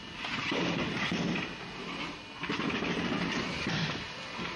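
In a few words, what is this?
RC car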